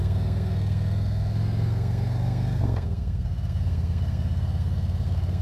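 Harley-Davidson Road Glide Special's V-twin engine running under way, a steady low exhaust drone. About three seconds in the note changes and softens slightly.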